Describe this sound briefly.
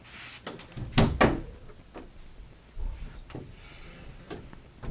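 Interior door being opened and shut, with knob and latch clicks and knocks.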